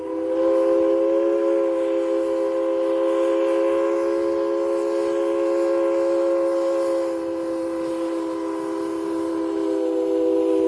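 Steam locomotive's chime whistle blowing one long held chord of several notes, its pitch shifting slightly a couple of times.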